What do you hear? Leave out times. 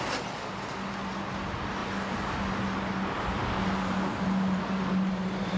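Road traffic on a coastal highway: cars going by in a string of swells over a constant rushing background.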